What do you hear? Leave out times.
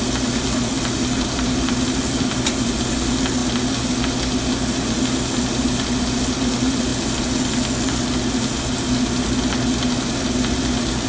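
Shrimp and sliced mushrooms sizzling steadily in a frying pan, with a faint click now and then.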